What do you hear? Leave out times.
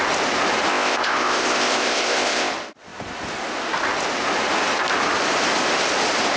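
Steady rushing noise of a river in heavy flood below a dam, mixed with wind on the microphone.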